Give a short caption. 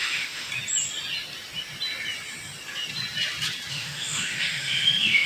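Small birds chirping and calling, many short high notes overlapping.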